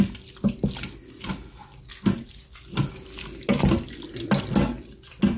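Wooden spoon stirring thick, wet shredded-chicken chili in a stainless steel Instant Pot inner pot: wet sloshing and irregular knocks of the spoon against the pot, about one to two a second, over a faint steady hum.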